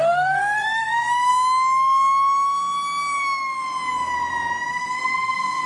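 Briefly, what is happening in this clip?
Fire apparatus sirens on an emergency response.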